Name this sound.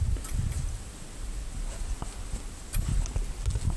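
knocks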